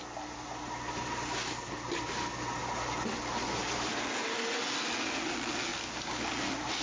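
Cardboard box flaps and a styrofoam shipping cooler being handled: continuous rustling and scraping with small knocks as the foam lid is worked loose and lifted off the cooler.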